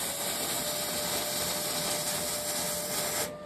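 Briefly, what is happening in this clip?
Makita angle grinder with a cutting disc cutting steel plate: the motor's whine dips and recovers as the disc bites, with short pauses where it winds down in pitch.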